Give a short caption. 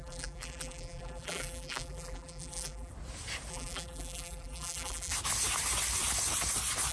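Small hardback paper notebook being handled: its pages turned, with scattered light taps and clicks.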